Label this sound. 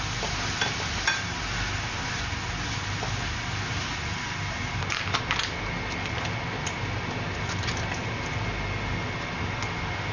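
frying pan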